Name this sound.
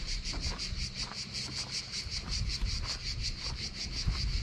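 cicadas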